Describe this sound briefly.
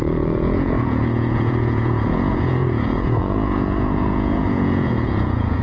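Off-road motorcycle engine revving hard, its pitch climbing and dropping again and again with throttle and gear changes as the bike is ridden through an enduro test.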